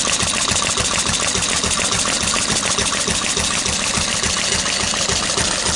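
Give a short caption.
Half-scale model of a 3 hp Stickney Jr. hit-and-miss engine running, a rapid, steady mechanical clatter of even beats.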